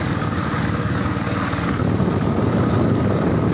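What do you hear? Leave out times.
Motorboat engine running steadily.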